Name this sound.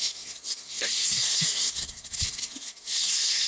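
pouring liquid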